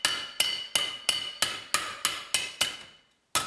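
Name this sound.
hammer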